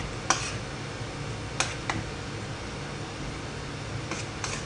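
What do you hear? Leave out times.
Light, scattered clicks and taps, about seven of them at uneven intervals, as hands work battered chicken pieces in a ceramic mixing bowl, over a low steady room hum.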